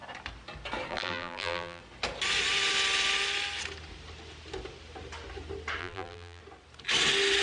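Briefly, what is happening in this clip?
Cordless DeWalt drill/driver running in two short spurts, driving rough-thread self-tapping screws into a garage door opener's housing.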